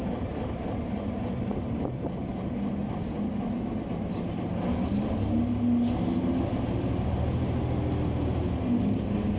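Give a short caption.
W.G. Bagnall 0-6-0 diesel-mechanical shunter's engine running under power as it moves a coal wagon.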